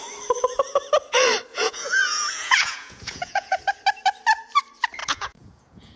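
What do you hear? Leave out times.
A person laughing hard: long high-pitched peals.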